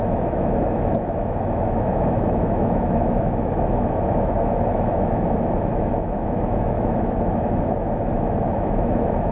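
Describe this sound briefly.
Steady in-flight cabin noise of a Sting light sport airplane: the Rotax engine and propeller drone together with rushing air.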